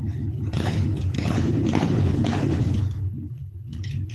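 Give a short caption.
Custom chopper motorcycle engine idling with a steady pulsing beat.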